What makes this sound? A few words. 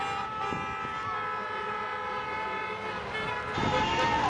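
car horn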